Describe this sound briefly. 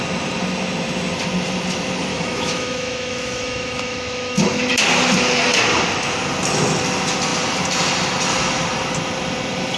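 Z purlin roll forming machine running.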